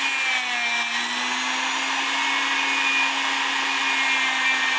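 Small motorized wire brush spinning steadily as it scrubs gunk off the teeth of a clock's governor wheel. It makes a constant whine over a scratchy hiss, and the pitch sags slightly about a second in.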